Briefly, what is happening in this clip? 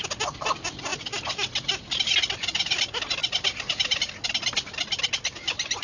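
Little egret chicks in the nest calling: rapid, chattering runs of ticks in bouts.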